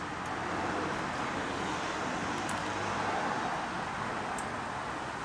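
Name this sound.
road traffic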